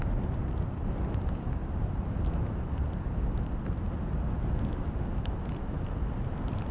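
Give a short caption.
Heavy storm surf from a hurricane breaking around wooden pier pilings: a steady rushing noise with a strong deep rumble, with a few faint sharp clicks here and there.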